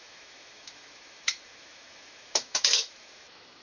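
Scotch tape being pulled off a small handheld dispenser and torn on its cutter: a couple of faint clicks, then a quick burst of clicking and rasping about two and a half seconds in, over a steady hiss.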